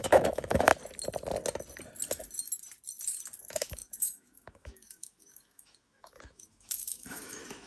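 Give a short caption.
Rustling and crinkling of plastic packing and bubble wrap being pulled from a shipping box, with small clicking and jangling. Busy for most of the time.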